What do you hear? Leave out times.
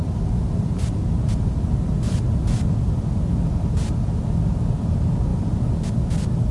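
Steady low rumble of a car heard from inside its cabin, with a few faint short high ticks scattered through it.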